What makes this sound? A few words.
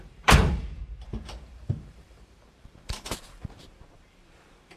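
handling noise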